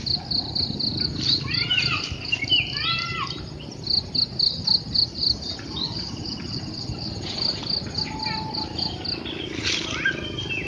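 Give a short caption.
Wild birds chirping in short, arching notes.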